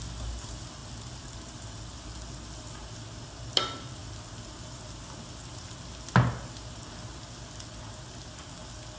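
Chopped garlic, onion and ginger sizzling steadily in butter in a frying pan, stirred with a wooden spatula at first. Two sharp knocks sound in the middle, a few seconds apart.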